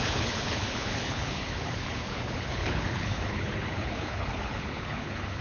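Steady outdoor traffic noise on a wet road: a low rumble of vehicles under an even hiss, fading in at the start, with a faint click about halfway through.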